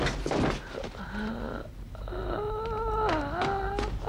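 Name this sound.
falling body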